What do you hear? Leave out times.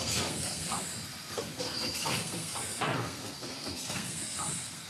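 Automatic two-piece folder gluer for corrugated cartons running.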